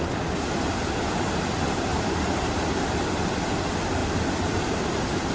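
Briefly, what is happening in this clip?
Mountain stream rushing and splashing as it pours in small cascades over rock ledges into a pool: a loud, steady sound of falling water.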